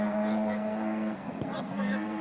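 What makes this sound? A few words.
football kick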